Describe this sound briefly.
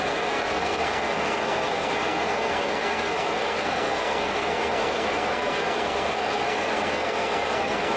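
A train's engine idling, a constant even hum that does not change.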